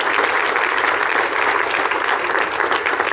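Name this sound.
applause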